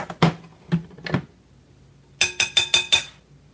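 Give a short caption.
Metal ladle knocking and scraping against a stainless saucepan and a mixing bowl while sauce is spooned out.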